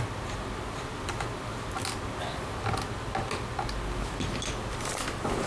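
Scattered light clicks and ticks of a small screwdriver working a screw in a laptop's plastic underside, with busier, louder plastic knocks near the end as the laptop is lifted and tilted.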